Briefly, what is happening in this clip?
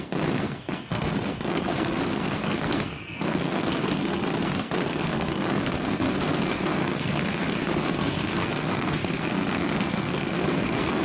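Fireworks going off in a dense barrage of rapid bangs and crackling.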